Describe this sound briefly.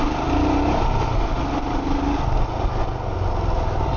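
Royal Enfield Himalayan's 411 cc air-cooled single-cylinder engine running steadily at low speed while the motorcycle is ridden.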